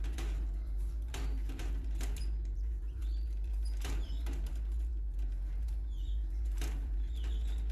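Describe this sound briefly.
Hand-fed canary chicks begging with many short, sharp cheeps over a steady low hum.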